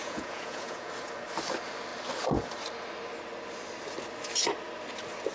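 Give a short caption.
Paper manuals and a cardboard software box being handled and set down on a wooden table.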